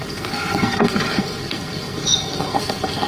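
A single sharp click about a second in as a small tin can is handled, then a fainter tick, over a faint steady high-pitched whine.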